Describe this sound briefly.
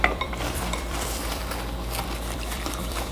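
Chopsticks clicking and tapping against plates and glass bowls of pani as pani puri are picked up and dipped, with bouts of biting and eating in between. A steady low hum runs underneath.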